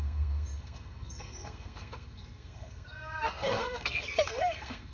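A person laughing in short, bending bursts about three seconds in. Under it is a low rumble in the first second.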